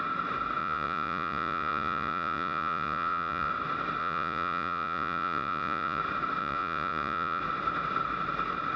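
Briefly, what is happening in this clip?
Aero L-29 Delfin's single turbojet engine at takeoff power, heard from inside the cockpit, as the jet trainer runs down the runway, lifts off and climbs. A steady high whine throughout.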